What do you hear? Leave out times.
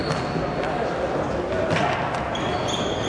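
Indoor futsal game in an echoing sports hall: indistinct shouting and chatter from players and spectators, with the ball being kicked and thudding on the wooden floor and brief high squeaks of shoes on the court.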